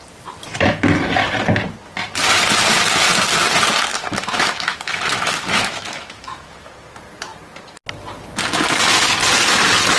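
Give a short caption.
Thick plastic freezer bag rustling and crinkling in irregular bursts.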